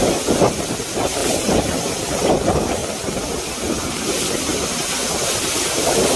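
Tornado-force wind blasting against a phone's microphone in surging gusts, with heavy wind-driven rain hissing throughout.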